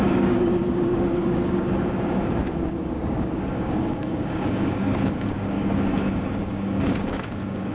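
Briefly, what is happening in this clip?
In-cab road noise of a Ford F350 with a 7.3 Powerstroke diesel on Mickey Thompson Deegan 38 mud-terrain tires while driving: a steady low hum from the tires and the engine's drone.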